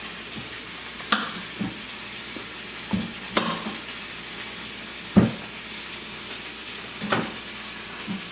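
Oil sizzling steadily in a frying pan. Over it come four sharp knocks of a knife striking a cutting board as broccoli is chopped, about one every two seconds, with a few lighter taps between them.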